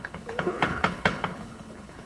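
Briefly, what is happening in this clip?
Steel spanner clinking and tapping against a bolt and the steel tube of a VW Beetle front axle beam while the bolt is being loosened.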